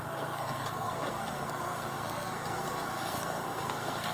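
Steady low hum of a small motorboat's engine running, with the wash of water around the hull.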